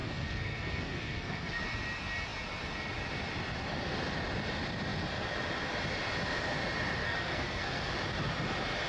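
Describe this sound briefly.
Boeing 767-300 twin-jet airliner departing at takeoff power and climbing out: a loud, steady jet noise.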